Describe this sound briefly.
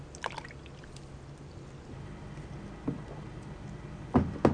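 Thick waffle batter being stirred in a plastic tub.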